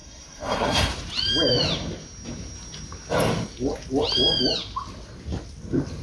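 A Nelore heifer calls out twice, two short calls about three seconds apart, each rising and then falling in pitch.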